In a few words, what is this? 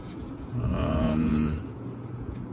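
human hum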